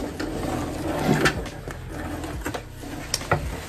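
Brother electric sewing machine running, stitching through denim, then stopping. A few short clicks and handling near the end as the fabric is pulled free.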